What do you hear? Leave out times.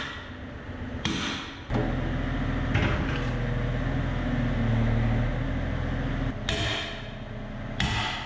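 A mini excavator's engine runs steadily.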